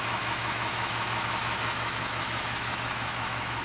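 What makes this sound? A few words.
truck engine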